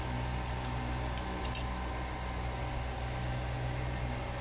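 Steady low hum, with a few small sharp clicks and taps, the clearest about two seconds in, as a utility knife and an opened vape pod with its battery are handled.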